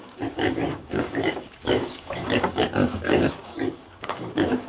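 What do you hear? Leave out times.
Domestic pigs grunting, a dense, continuous stretch of overlapping grunts.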